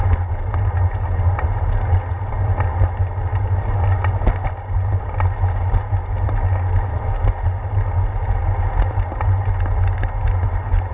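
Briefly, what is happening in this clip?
Bicycle riding on a wet concrete path, heard through a handlebar-mounted GoPro Hero 4.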